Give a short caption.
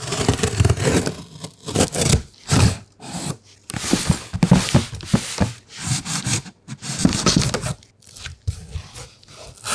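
Cardboard box being opened and handled: irregular scraping, tearing and knocking of cardboard and packaging.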